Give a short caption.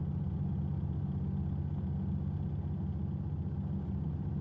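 Motorcycle engine running at a steady cruise while riding, its pitch and loudness holding even throughout.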